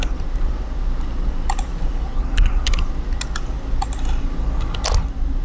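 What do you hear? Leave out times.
Computer keyboard being typed in sparse, irregular keystrokes, about ten sharp clicks with pauses between them, as letters in a text field are retyped as capitals. A low steady hum sits underneath.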